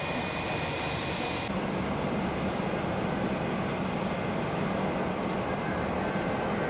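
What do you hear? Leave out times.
Airbus A320-family airliner's jet engines running at taxi power, a steady noise with a high whine.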